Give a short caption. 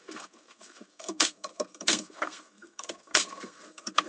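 Woodworking sounds: plywood strips being handled and fitted onto a cabinet top, with many sharp knocks and clicks, and a pneumatic brad nailer in use.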